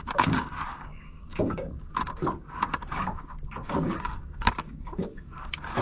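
Steel gang hooks clinking and tapping as they are handled and laid on a plastic esky lid: a run of irregular small metallic clicks, over a low steady hum.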